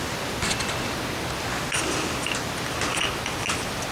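A few faint, scattered clicks and light taps of small objects being handled, over quiet room tone; a slightly sharper click comes about two seconds in and a small cluster of clicks around three seconds in.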